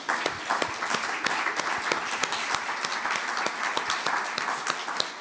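Audience applauding: many people clapping at once, fading out near the end.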